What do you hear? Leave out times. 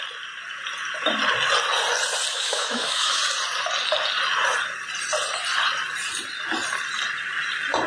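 Bacon, calabresa sausage and pork ribs sizzling steadily as they fry in a pressure-cooker pot.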